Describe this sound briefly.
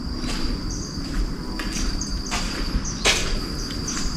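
Tropical insects drone on one steady high note.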